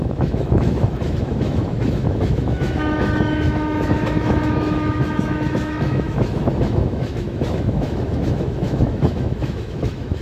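Indian Railways passenger train running, heard from an open coach door or window, its wheels clattering over rail joints and points. About two and a half seconds in, a train horn sounds one steady blast lasting about three and a half seconds.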